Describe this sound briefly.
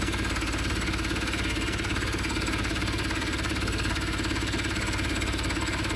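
Freshly overhauled Mahindra Supro turbodiesel engine idling steadily, running without its gearbox, with an even fast beat.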